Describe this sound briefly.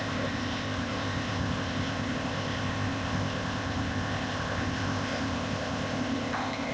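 Hyundai crawler excavator's diesel engine running steadily under digging work.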